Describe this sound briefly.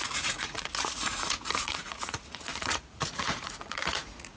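A sheet of origami paper being folded and creased by hand: irregular crinkling and crackling with sharp snaps as the creases are pressed.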